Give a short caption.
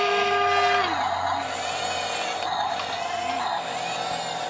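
Small electric drive motors and gearboxes of a toy RC tracked bulldozer whining. The pitch rises as they start, holds, and falls as they stop, several times over a steady underlying tone.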